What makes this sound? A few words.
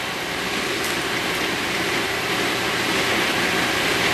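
airsoft rifle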